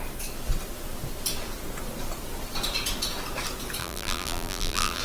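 Light, irregular clicks and taps of a parrot moving about and handling food in a wire cage.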